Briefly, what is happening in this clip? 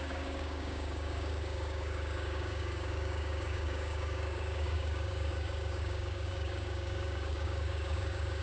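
Honda NS250F's two-stroke V-twin engine idling steadily, its exhaust note low and even.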